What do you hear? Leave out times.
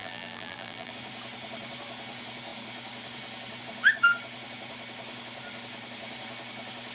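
Air compressor running steadily.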